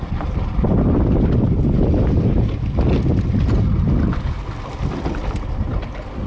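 Wind buffeting the microphone on an open boat at sea, with waves washing against the hull; the noise rises and falls in uneven gusts.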